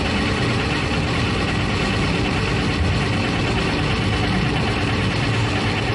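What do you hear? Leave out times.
Electric valve actuator's motor and gear train running steadily as it drives to full counterclockwise, the full open position, on a 20 mA signal.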